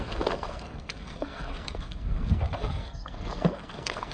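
Irregular splashing and sloshing of water from a hooked trout thrashing at the surface as it is played in.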